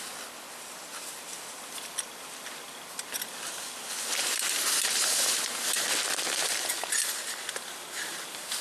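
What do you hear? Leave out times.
Light metallic clinks and rattles of a UCO aluminium candle lantern being handled as its glass chimney is slid up, with some rustling, coming in scattered clusters of clicks.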